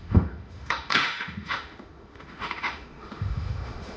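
A few light knocks and clicks as a dinner plate and a phone are handled on a granite kitchen counter and a wooden cutting board. Two stronger thumps come at the start and a moment later, then scattered small clicks.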